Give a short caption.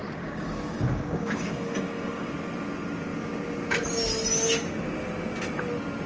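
JCB 3DX backhoe loader's diesel engine running under load while its backhoe digs a trench, with a hydraulic whine that wavers in pitch.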